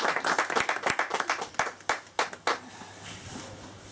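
A small group applauding by hand, the clapping thinning to a few single claps and dying out at about three seconds.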